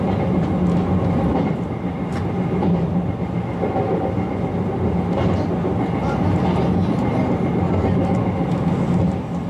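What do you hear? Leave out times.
Izukyu Resort 21 electric train running at speed, heard from the front cab: a steady running hum with scattered clicks of the wheels over rail joints.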